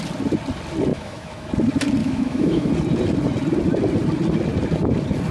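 Wind buffeting the microphone over open water, with water splashing around small sailing dinghies passing close by. A few short knocks stand out about half a second in, half a second later, and again near the end.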